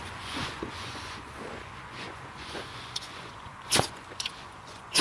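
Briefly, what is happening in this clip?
Fire steel (ferrocerium rod) scraped hard with a striker.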